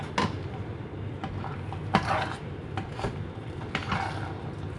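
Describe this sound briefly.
A metal spoon and a plastic spatula clacking and scraping against a saucepan as sugar is spooned in and thick coconut-milk glutinous rice porridge is stirred: a few scattered short clacks over a low steady hum.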